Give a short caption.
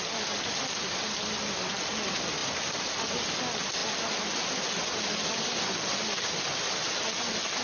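Steady rain sound, an even hiss of falling rain with no breaks, with a faint voice mixed underneath it.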